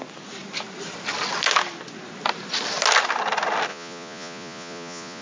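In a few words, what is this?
shuffleboard discs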